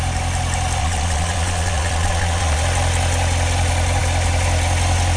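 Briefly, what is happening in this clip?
The 2016 Corvette Stingray's 6.2-litre V8 idling steadily with the hood open.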